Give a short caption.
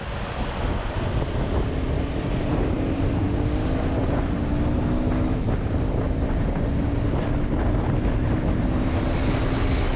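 Wind rushing over the microphone of a moving motorbike.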